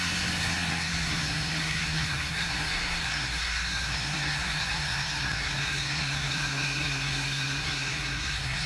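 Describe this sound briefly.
Race car engine heard from inside the cockpit, pulling steadily in fourth gear with its pitch slowly falling.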